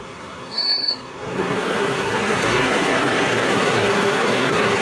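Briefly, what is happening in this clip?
Dempack H25 one-step shrink machine running a seal-and-shrink cycle.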